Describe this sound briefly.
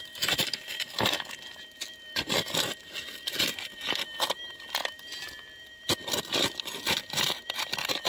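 Small steel-bladed shovel digging into stony, gravelly soil: irregular scrapes and clinks of the blade against rocks and loose stones.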